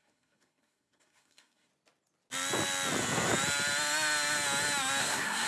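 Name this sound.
chainsaw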